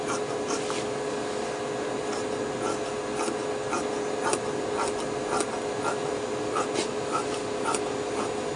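Scissors cutting through two layers of fabric in a steady run of snips, about one to two a second, over a steady hum.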